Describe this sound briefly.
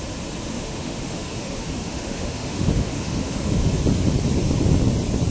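Rough monsoon surf on the Andaman Sea breaking on a sandy beach: a steady wash of foam.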